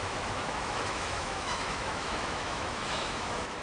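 Electric tram running, a steady rumble of wheels and motors with no distinct tones; the level drops slightly near the end.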